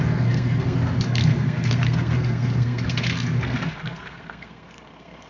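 Mini top-load washing machine running its wash cycle: a steady motor hum with water churning in the tub, which stops about three and a half seconds in.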